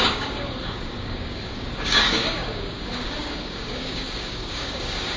灣裡市場, Tainan City - market
market, Is preparing for rest